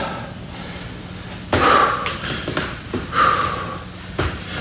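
A man breathing hard from exertion in faint, heavy exhales, about three of them, while doing bear crawls, with a few faint knocks in between.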